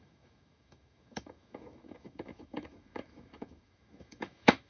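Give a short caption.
Hands handling things on a tabletop: scattered light clicks and taps.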